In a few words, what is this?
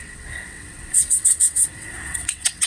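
whistling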